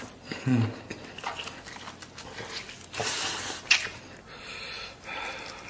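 A person eating instant noodles in tomato broth: a loud slurp of noodles a little past halfway, with chewing and mouth clicks around it and a brief low 'mm' about half a second in.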